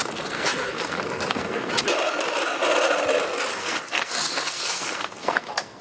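Hard plastic wheels of a Razor Flash Rider 360 drift trike rolling and scraping over pavement, a continuous rough rumble broken by sharp clicks. A brighter hissing scrape comes in a little past three and a half seconds in.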